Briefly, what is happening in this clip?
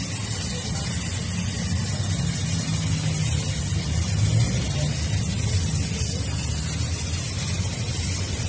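Air-fed paint spray gun hissing steadily as it sprays primer onto a car's front bumper, with a low rumble underneath.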